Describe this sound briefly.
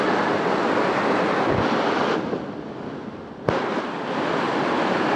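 Floodwater rushing in a fast torrent, a loud, steady roar of churning water.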